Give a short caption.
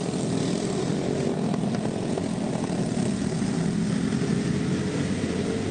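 A pack of racing go-karts with single-cylinder Briggs & Stratton Raptor engines running together at full race pace, their overlapping engine notes rising and falling as the karts brake into and accelerate out of the turns.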